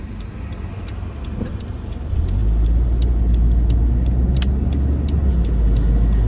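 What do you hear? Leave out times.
Inside a Honda Civic.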